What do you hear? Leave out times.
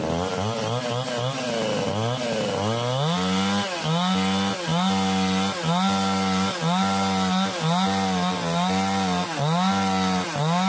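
Two-stroke Ogawa chainsaw with a 22-inch bar sawing into a standing white seraya trunk, the engine running at high speed under load.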